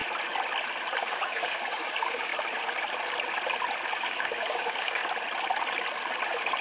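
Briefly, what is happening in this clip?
A small stream rushing and splashing steadily over rocks into a pool.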